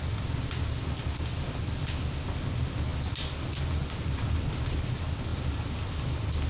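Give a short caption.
Open wood fire of pine cones, pine and holm oak logs burning and crackling, with scattered sharp pops over a steady low rumble.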